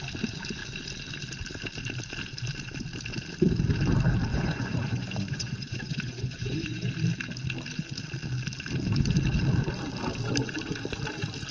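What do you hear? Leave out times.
Underwater sound: a steady hiss.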